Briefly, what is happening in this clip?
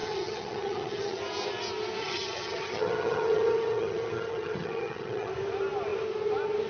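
A pack of Formula 500 winged sprint cars racing on a dirt speedway, their 500cc single-cylinder engines making a continuous drone that wavers up and down as they lap.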